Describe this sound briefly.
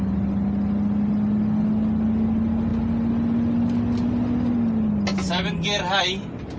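Mercedes-Benz Actros truck engine heard from inside the cab, pulling under way with its pitch rising slowly.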